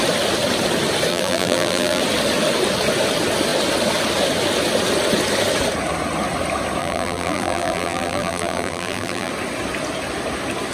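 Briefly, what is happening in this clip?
Shallow rocky river rushing steadily over stones.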